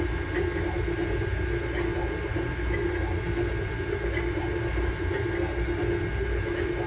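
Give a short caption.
Sunlu Terminator 3 FDM 3D printer running mid-print: a steady machine hum with several constant tones from its fans and stepper motors.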